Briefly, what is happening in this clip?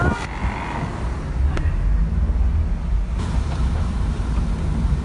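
A car driving along, its engine and tyres giving a steady low rumble heard from inside the cabin.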